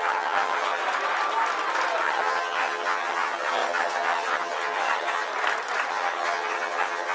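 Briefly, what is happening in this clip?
Football stadium crowd shouting and cheering after a goal, many voices at once with high shouts rising above them.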